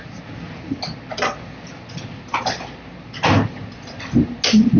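Hand sounds from a person signing: a handful of short, sharp slaps, taps and brushes of hands against each other and the body, the loudest about four and a half seconds in.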